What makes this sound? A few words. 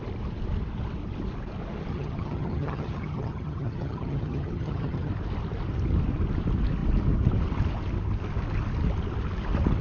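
wind and water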